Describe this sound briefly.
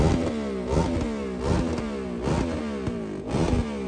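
Sport motorcycle engine idling briefly.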